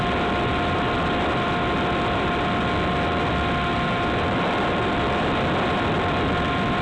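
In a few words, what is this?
model airplane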